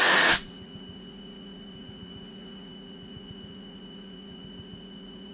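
A hiss for about half a second that cuts off, then a faint steady electrical hum of several fixed tones, the idle noise of a headset intercom feed with its voice-activated mic gate closed; no engine noise comes through.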